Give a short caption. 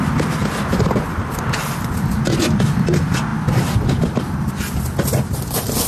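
Footsteps and rustling through grass and dry leaves, with scattered sharp knocks and scrapes as old pine-shaving chicken litter is tipped into a wooden compost bin and a scoop shovel is handled.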